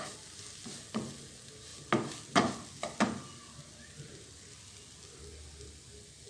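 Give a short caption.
Minced meat and diced onion frying in a non-stick pan, a wooden spatula scraping and tapping through the mixture in a run of strokes.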